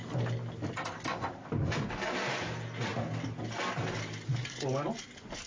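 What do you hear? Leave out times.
Drums of a drum kit being struck and tapped again and again while they are tuned, many sharp hits.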